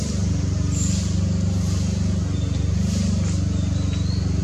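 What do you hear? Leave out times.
Steady low drone of an engine running, with a few faint high chirps over it.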